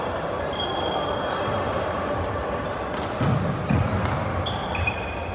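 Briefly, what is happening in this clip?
Badminton rackets striking the shuttlecock as sharp cracks several times, with short squeaks of sports shoes on the wooden court floor. Behind them runs a steady echoing chatter of voices in the hall.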